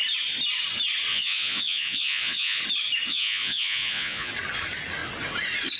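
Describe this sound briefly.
Barred rail (tikling) calling: a loud, continuous run of rapid, harsh repeated notes, played as a call recording used to lure the bird into a trap.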